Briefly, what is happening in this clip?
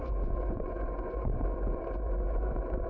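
Steady wind and road rumble on a bicycle-mounted camera's microphone while riding.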